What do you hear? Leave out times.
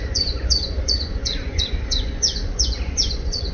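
Birdsong.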